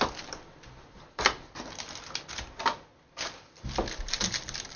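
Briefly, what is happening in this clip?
Foil trading-card pack wrappers crinkling and tearing as Bowman University Chrome basketball packs are handled and ripped open.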